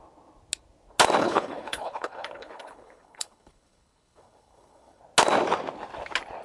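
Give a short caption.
Glock 19 Gen 3 9mm pistol firing slow, deliberate single shots.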